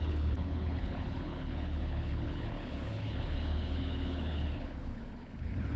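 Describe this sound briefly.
JCB 403 compact articulated wheel loader's diesel engine running as the machine works, its revs rising and falling.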